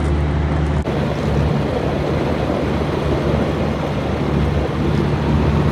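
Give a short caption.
An idling diesel truck engine drones steadily while the refrigerated trailer's swing doors are opened, with sharp metal clanks and rattles from the door hardware a few times.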